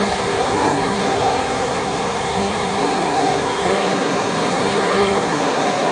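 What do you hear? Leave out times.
Milwaukee M12 cordless tire inflator's compressor running under load, pumping up a truck tire from 20 PSI toward 80 PSI; a continuous motor drone whose pitch shifts in small steps.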